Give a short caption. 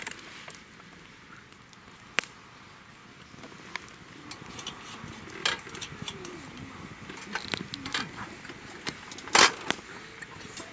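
Vapalux M320 kerosene pressure lantern being pumped by hand.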